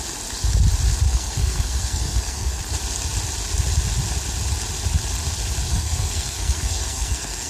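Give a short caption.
Steady, faint hiss of fine water drops falling on petunia leaves and grass.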